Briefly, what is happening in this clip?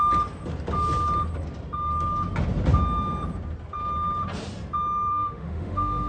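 CNG automated side-loader garbage truck running, with a few metal clanks as its arm dumps a yard-waste cart.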